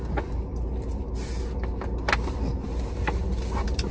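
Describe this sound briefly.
Steady low hum inside a parked car's cabin, from the idling engine or the climate fan. Scattered faint clicks and smacks of chewing sit over it.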